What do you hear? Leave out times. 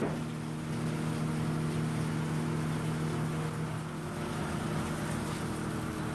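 Circular sawmill running.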